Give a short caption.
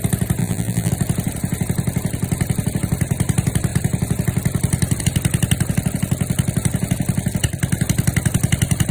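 Small engine on a walk-behind two-wheel tractor idling steadily as it warms up after a cold start.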